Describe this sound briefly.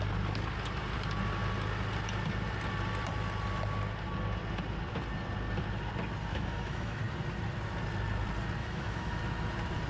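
Tractor engine running steadily while working a muck spreader, with a constant low hum.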